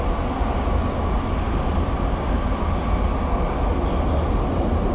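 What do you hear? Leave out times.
Brussels Metro train running underground, heard from inside the passenger car: a steady rumble of wheels on rails.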